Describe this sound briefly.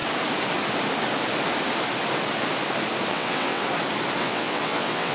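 Waterfall and river water rushing, a steady, even roar of falling and flowing water with no change in level.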